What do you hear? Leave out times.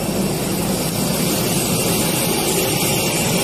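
Steady, loud rushing noise of a moving vehicle in transit.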